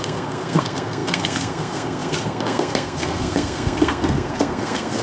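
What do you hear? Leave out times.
Irregular light clicks, knocks and rattles of a box and its packaging being handled and pulled open.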